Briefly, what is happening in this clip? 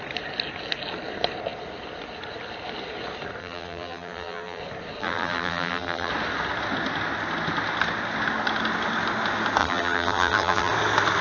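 HO-scale model trains running on the layout: the steady rolling of small metal wheels on the rails and the hum of the locomotive motors, dotted with light clicks from rail joints.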